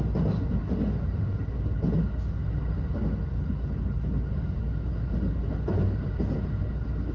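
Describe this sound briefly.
Cabin running noise of a JR West 321 series EMU's trailer car, which has no traction motors: a steady low rumble of the wheels on the rails with no motor whine, broken by a few knocks.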